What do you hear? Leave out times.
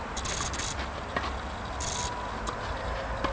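Tennis ball strikes on an outdoor clay court, a distance away.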